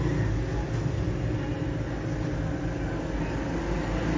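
Steady low background rumble with a faint constant hum, mechanical in character, with no distinct events.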